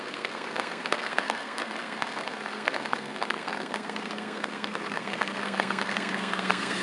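Light rain pattering: a steady hiss scattered with many small drop ticks. A faint low hum builds through the second half.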